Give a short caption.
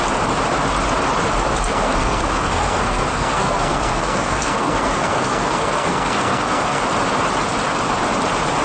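Heavy, steady rain of a summer thunderstorm falling without a break.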